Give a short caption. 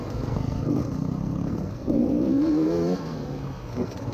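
KTM EXC 300 TPI two-stroke single-cylinder enduro engine under way off-road.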